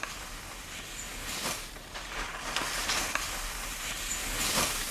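Fish-tail skis carving through spring snow: a run of short scraping hisses as the edges bite on each turn, getting louder near the end.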